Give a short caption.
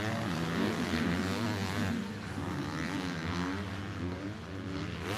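Motocross bikes racing through a corner, their engines revving up and down as the riders brake and accelerate out of the turn.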